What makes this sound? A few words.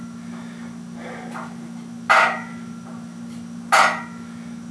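breathing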